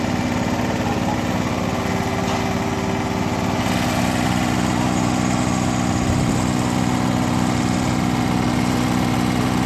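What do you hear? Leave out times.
Portable milking machine running steadily: a small single-cylinder petrol engine driving the vacuum pump, giving a continuous, even engine drone.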